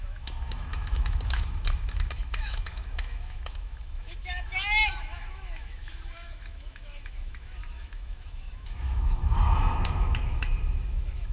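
Spectators' voices at an outdoor softball game, with one high-pitched shout about four and a half seconds in and scattered sharp clicks early on. A steady low rumble of wind on the microphone runs underneath, and the voices swell about nine seconds in.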